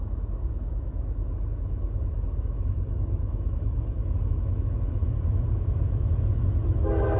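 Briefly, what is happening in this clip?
Norfolk Southern GE Dash 9 diesel locomotives working a freight train up a grade, a steady low rumble growing louder as the train approaches.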